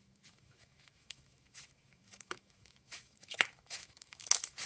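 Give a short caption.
Slime mixed with small beads being pressed, folded and kneaded by fingers, giving off irregular crackling clicks and pops.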